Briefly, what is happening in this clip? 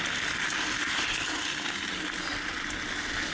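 Diamondback Mission 2 mountain bike running downhill on a dirt trail: steady wind noise on the microphone over tyre rumble, with scattered rattles and knocks as the bike goes over bumps.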